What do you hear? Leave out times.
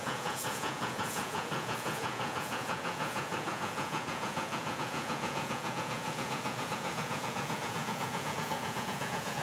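Baldwin 4-6-0 narrow-gauge steam locomotive working toward the listener with its cylinder cocks open: rhythmic exhaust chuffs over hissing steam, growing louder and quickening as it approaches.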